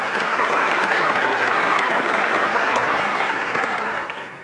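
A large audience applauding, a dense steady clatter of clapping that fades out near the end.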